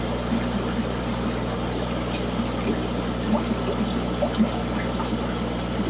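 Aquarium filter running: a steady trickle and bubbling of water with a low, even hum underneath.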